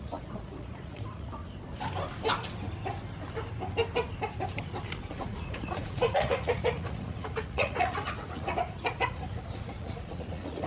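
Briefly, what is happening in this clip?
Chickens clucking at intervals over a quiet background.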